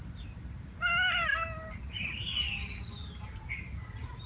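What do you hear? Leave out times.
Cats meowing in scattered, separate calls.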